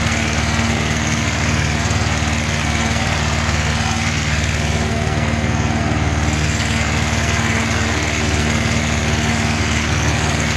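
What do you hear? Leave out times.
Small petrol engine of a hot air balloon inflator fan running steadily at constant speed, blowing cold air into the balloon envelope during cold inflation.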